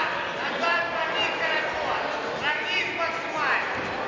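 Several people talking and calling out at once over a steady background of crowd chatter, in a large indoor hall.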